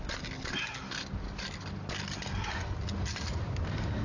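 Irregular metallic clinks and rattles of a lure's hooks and pliers as a freshly landed fish is unhooked, over a steady low rumble.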